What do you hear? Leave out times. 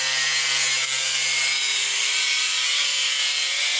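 A 4.5-inch angle grinder with a thin metal-cutting wheel cutting through a Mini Cooper's steel front fender arch. It makes a steady, harsh grinding, and the motor's whine wavers in pitch as the wheel is worked along the cut.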